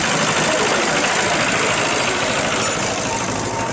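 Engine of a small two-foot-gauge internal-combustion locomotive running as it passes close by, getting a little quieter near the end.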